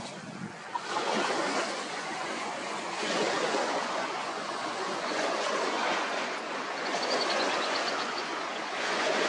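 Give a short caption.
High wind gusting and choppy lake water splashing against the shore: a rushing noise that rises and falls.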